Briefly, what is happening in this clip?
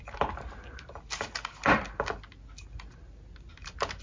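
Scattered light clicks and taps of hands handling a glass wine bottle and pressing soft modelling-clay flowers onto it.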